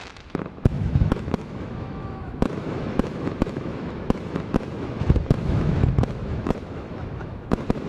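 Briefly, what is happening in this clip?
Fireworks display: aerial shells bursting in quick succession, a steady run of sharp bangs.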